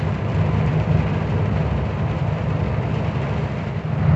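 Truck engine running steadily as heard inside the cab while driving, a low drone under an even hiss of tyres on the wet road.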